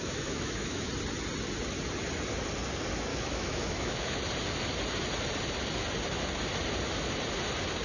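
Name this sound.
dam spillway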